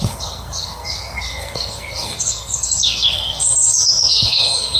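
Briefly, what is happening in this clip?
Songbirds singing in the trees, a steady stream of high chirps and trills, with louder phrases now and then, and a few faint knocks.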